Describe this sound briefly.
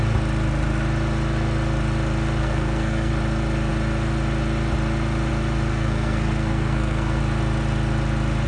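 Huskee log splitter's small gas engine running steadily.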